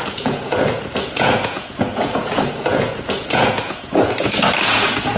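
Scissors slitting the packing tape on a cardboard shipping box, with the cardboard being pressed and a flap lifted: irregular scrapes, taps and knocks.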